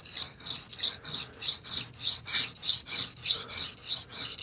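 Steel blade being stroked back and forth on a wet Japanese natural whetstone, a gritty rasp about three strokes a second. The blade is being worked hard to remove the scratch marks left by the coarser Binsui stone, raising swarf on the surface.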